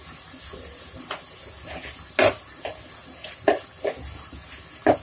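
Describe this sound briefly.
A steel spoon knocking and scraping against a plastic mixing bowl as grated coconut and spices are stirred together, in short irregular clicks.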